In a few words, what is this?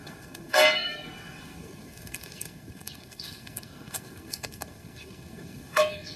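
cookware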